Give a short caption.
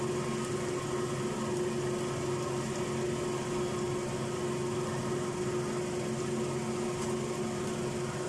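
Metal spatula scraping and clacking against a frying pan.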